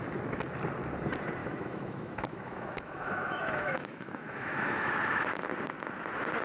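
Aerial fireworks shells bursting in a series of sharp bangs over a steady background noise. The bangs come closer together and louder in the last couple of seconds.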